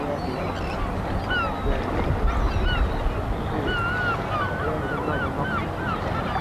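Gulls calling over and over in short, curving cries, over a steady low rumble that swells briefly about two and a half seconds in.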